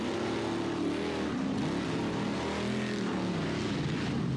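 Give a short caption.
Rock bouncer race buggy's engine revving hard, its pitch rising and falling again and again as the driver works the throttle up a steep dirt hill climb.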